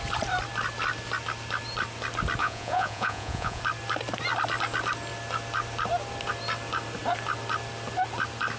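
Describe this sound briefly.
White domestic ducks quacking, in runs of short repeated calls, over a low steady hum.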